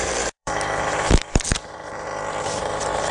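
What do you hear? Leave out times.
Small 26cc two-stroke trimmer-type engine on a motorised bicycle running and being revved in repeated throttle bursts, its pitch climbing with each burst and dropping back between them.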